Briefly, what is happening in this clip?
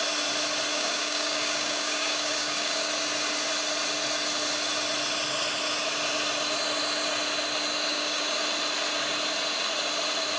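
CNC router spindle running with its bit carving grooves into a board: a steady motor whine over the noise of the cut.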